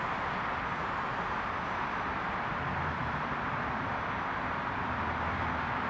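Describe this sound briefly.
Steady road traffic noise: a constant wash of passing cars, with lower engine rumble coming and going.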